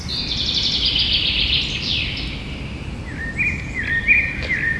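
Birds singing over faint outdoor ambience: a fast high trill lasting about two seconds, then a run of short chirping notes in the second half.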